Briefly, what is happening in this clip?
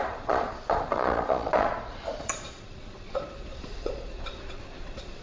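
Mixing bowls clattering on a stone countertop.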